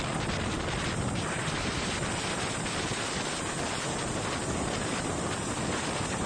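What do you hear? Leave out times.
Mi-8 helicopter running at full power on the pad and lifting off: a loud, steady rotor and turbine noise with a thin high whine above it, and wind from the rotor downwash buffeting the microphone.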